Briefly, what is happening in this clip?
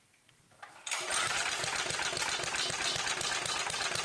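Briggs & Stratton 3.5 hp horizontal-shaft flathead four-stroke engine on a minibike being started.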